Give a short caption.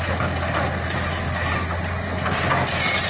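Hitachi Zaxis hydraulic excavator working: its diesel engine runs steadily with a constant low hum, with short high squeals coming and going from the moving machine.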